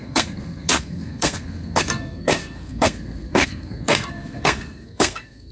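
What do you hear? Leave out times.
A hand hoe chopping into dry, clumpy soil.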